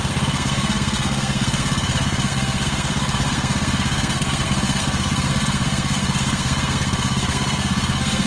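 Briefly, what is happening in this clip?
Small gasoline engine of a portable bandsaw mill running steadily at an even speed, with no revving or load changes.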